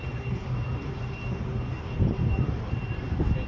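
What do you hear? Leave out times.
Street traffic: a vehicle's engine running low.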